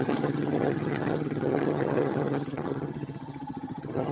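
Royal Enfield motorcycle's single-cylinder engine running hard under load as the bike is pushed and ridden up a steep rocky climb, its revs dipping briefly about three seconds in and picking up again near the end.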